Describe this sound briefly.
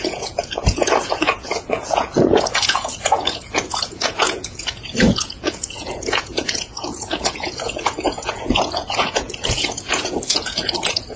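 Close-miked chewing and biting of cheese-topped pizza, with wet mouth sounds and many quick clicks and crackles.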